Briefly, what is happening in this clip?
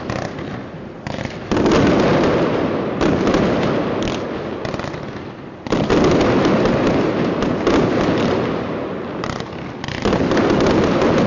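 Professional fireworks display: very loud, dense barrages of exploding fireworks.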